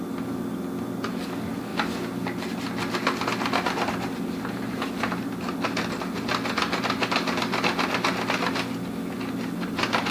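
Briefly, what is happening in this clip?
A film developing reel clicking as 120 roll film is wound onto it by hand inside a changing bag.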